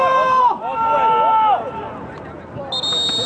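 Two drawn-out shouts, each about a second long, then a referee's whistle blown once, short and shrill, near the end, stopping the play.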